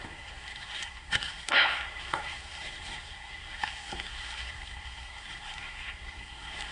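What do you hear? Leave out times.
Hydraulic valve lifters from a VW 1.4 BCA engine being picked up and set down on a paper-covered workbench.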